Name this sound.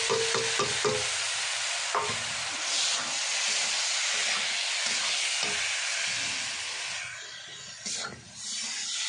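sizzling pan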